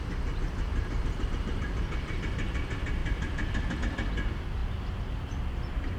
allotment, Neukölln, Berlin - de/construction works
all shacks and allotment houses are gone now, machines are deconstruction former concrete structures, preparing the ground for the A100 motorway
(Sony PCM D50, DPA4060)